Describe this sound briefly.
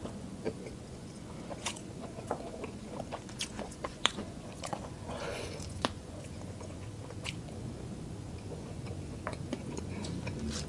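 Close-miked biting and chewing of a spicy fried chicken wing.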